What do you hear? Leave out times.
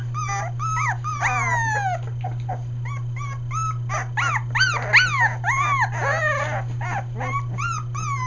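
A litter of three-week-old Australian Shepherd puppies crying and whimpering, many high-pitched cries overlapping at once.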